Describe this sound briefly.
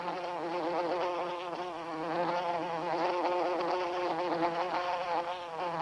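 Polistes paper wasps buzzing their wings on the nest comb.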